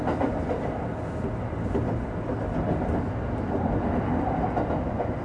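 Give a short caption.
Inside a Kintetsu 5200 series electric train motor car while it runs: a steady rumble of wheels on rail.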